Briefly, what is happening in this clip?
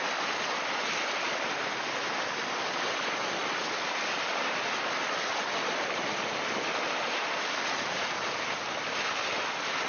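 Choppy open water splashing and lapping in a steady wind: an even rushing noise that swells and eases now and then.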